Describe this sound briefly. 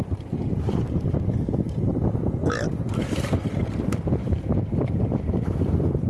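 Wind buffeting the microphone of a phone mounted on a moving electric bike, a steady, choppy low rumble.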